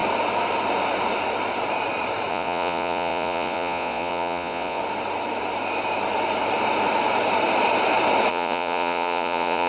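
Sony ICF-2001D shortwave receiver tuned in AM to an unidentified open carrier on 9300 kHz with dead air: no programme, only steady static hiss from the speaker. The hiss swells somewhat louder in the second half.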